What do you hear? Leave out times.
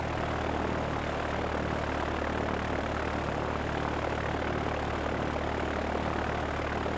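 Twin-engine turboprop airliner's engines and propellers running at takeoff power: a steady rushing noise over a low hum.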